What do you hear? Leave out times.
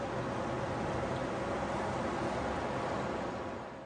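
Steady city traffic noise.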